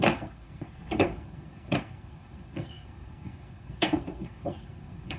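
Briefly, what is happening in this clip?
Footsteps of people walking on the floor of the apartment above, heard through the ceiling as an uneven series of knocks and thuds.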